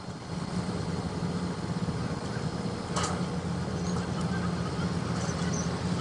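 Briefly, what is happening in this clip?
Heavy diesel engine of a mobile crane running steadily under load while it holds a precast concrete bridge beam.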